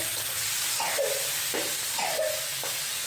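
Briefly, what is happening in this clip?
Metal ladle scraping and clinking against a thin steel wok at irregular intervals as chicken organs and garlic are stir-fried, over a steady sizzle of hot oil.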